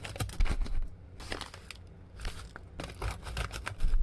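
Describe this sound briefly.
Close-up rustling and clicking of pet-treat packaging: a plastic storage box of dry treats being handled and a resealable pouch of freeze-dried treats being crinkled. Dense runs of sharp clicks and rustles come in bursts with short pauses between.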